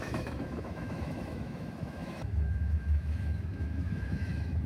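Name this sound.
freight train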